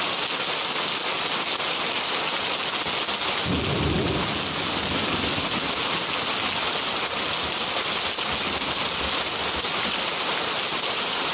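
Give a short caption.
Steady rain falling.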